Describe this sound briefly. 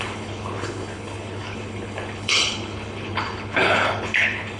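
Close-up eating sounds of rice balls and peanut soup eaten by hand.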